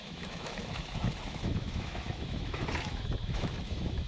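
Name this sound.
wind noise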